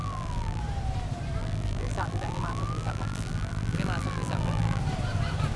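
An emergency vehicle siren wailing slowly up and down: it falls from its high point at the start to its low point about two seconds in, climbs back to the top near four seconds and falls again toward the end. Underneath runs a steady low rumble of engines and traffic.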